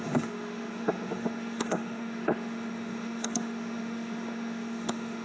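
Scattered computer mouse clicks, about a dozen, some in quick pairs, over a faint steady hum.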